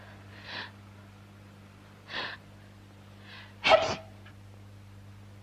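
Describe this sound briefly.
A schoolgirl's sneeze: a few short, gasping intakes of breath build up.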